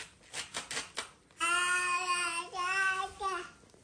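Several sharp clicks of a toddler pressing computer keyboard keys, then the toddler's voice holding a long, steady sung 'aaah', briefly broken near the middle.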